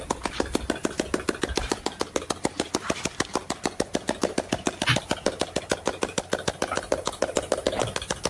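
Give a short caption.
Military helicopter of the Black Hawk type hovering low, its main rotor beating in a fast, even chop over the turbine's running.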